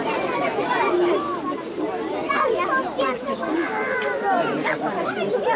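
Many children's voices chattering and calling out at once, overlapping into a babble with no single clear speaker.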